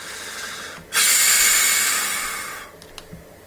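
A man breathes in softly, then lets out a long breath close to the microphone, loudest at its start and fading over about two seconds. A couple of faint clicks follow.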